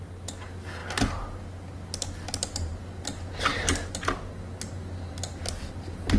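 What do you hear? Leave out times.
Irregular computer mouse clicks and keyboard key presses, over a steady low hum.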